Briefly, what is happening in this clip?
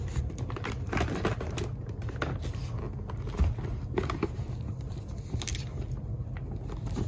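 Rustling and scraping of a motorcycle helmet's fabric-covered foam liner and ear pad being handled and pressed into place, with scattered small clicks over a steady low hum.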